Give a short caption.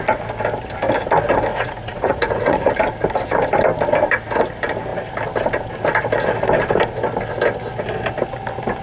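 Dense, irregular clicking and crackling underwater, muffled by a camera's waterproof housing, from Dungeness crabs clambering over the wire mesh of a crab pot and picking at the bait box. A faint steady hum runs underneath.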